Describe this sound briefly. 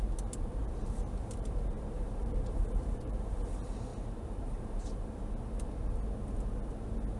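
Inside the cabin of a 2011 Opel Astra J 1.6 turbo on the move, heard through the dash cam's own microphone: a steady engine and tyre rumble.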